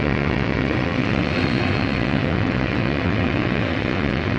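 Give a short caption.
Steady aircraft engine noise on an airport apron: a constant roar over a low hum, unchanging throughout.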